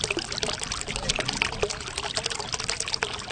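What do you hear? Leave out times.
A thin stream of water pouring steadily from a small pipe onto wet sand and splashing into a puddle, pushed up by a mini submersible pump.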